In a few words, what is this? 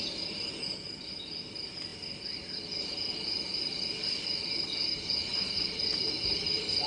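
cricket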